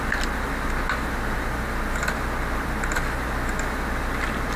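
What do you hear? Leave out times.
A few clicks of a computer mouse and keyboard.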